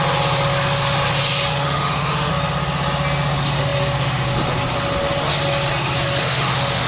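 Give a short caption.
Metra MP36PH-3S diesel-electric passenger locomotive pulling away close by.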